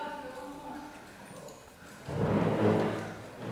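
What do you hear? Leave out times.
Indistinct voices in a large, echoing hall.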